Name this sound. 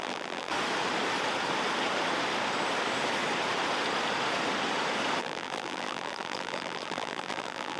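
river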